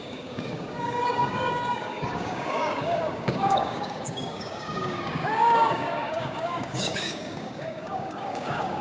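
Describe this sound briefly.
A basketball being dribbled on a wooden gym floor, its bounces ringing in a large hall, with shouts from players and people on the sidelines.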